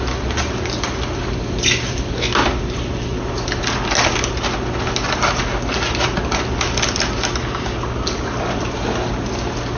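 Eating sounds of people chewing chicken wings: irregular sharp clicks and wet smacks, thickest in the middle, over a steady low hum.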